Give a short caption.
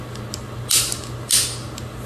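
Atlas bipod legs being worked on their pivots.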